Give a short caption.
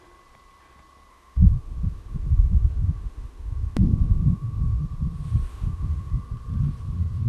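Rhythmic crunching of ski-touring steps in snow.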